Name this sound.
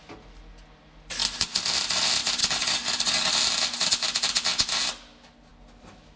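welder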